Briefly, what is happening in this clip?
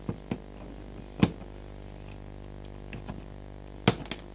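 A handful of sharp plastic clicks and knocks as a vacuum cleaner hose is handled and clipped into the cleaner's inlet.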